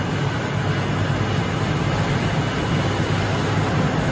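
Electric walk-behind floor scrubber-dryer running steadily, its brush and vacuum motors humming and whirring as it scrubs a wet stone floor.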